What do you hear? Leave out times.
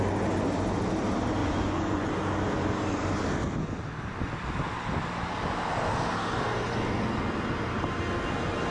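Steady road traffic noise: cars going by.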